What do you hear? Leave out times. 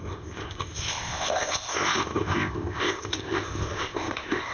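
Chunks of dry boiled cornstarch brick being crushed and crumbled in gloved hands.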